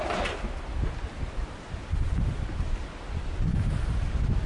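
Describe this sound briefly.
A single bow shot.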